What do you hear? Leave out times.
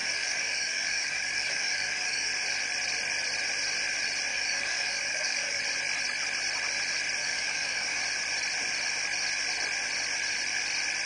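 Steady high-pitched night chorus of calling frogs and insects.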